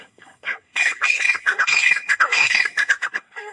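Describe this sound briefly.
Francolin (teetar) calling.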